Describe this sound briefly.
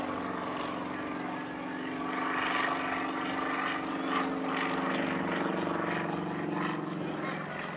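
Propeller engine of a single-engine aerobatic plane flying a display, its note rising and falling in pitch as it manoeuvres.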